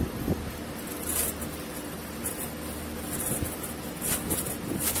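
Brazing torch flame hissing steadily on a copper pipe joint at a refrigeration compressor's fitting, over a steady low machine hum.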